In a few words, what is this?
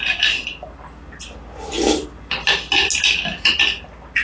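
slurping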